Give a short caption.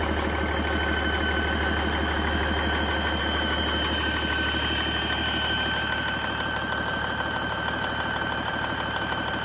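Detroit Diesel DD15 14.8-litre inline-six diesel engine idling steadily, with a steady high whine over its running.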